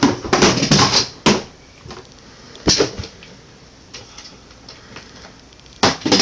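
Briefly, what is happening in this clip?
Plastic toys and a plastic toy bin clattering and knocking as a toddler handles them, in three quick bunches of sharp knocks.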